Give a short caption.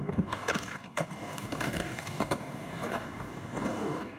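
Skateboard wheels rolling over rough concrete with a steady grinding rumble, broken by a handful of sharp clacks as the board hits the ground.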